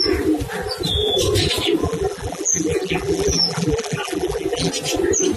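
A newly hatched chicken chick peeping a few times in short, high, falling notes, over faint low cooing of pigeons.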